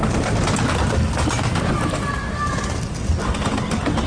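Domestic pigeons cooing, a low steady murmur under scattered clicks and rustles in the first half, with a faint thin high call about two seconds in.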